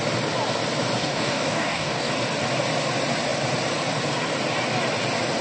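Steady rush of small waterfall cascades pouring over rock ledges into a shallow pool.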